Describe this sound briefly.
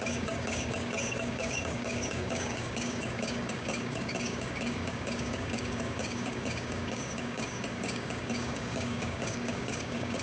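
Low-temperature Stirling engine (Stirlingtech LT001) running on a cup of hot water.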